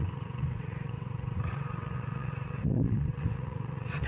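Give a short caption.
Tractor engine running steadily, with a few louder low rumbling bursts.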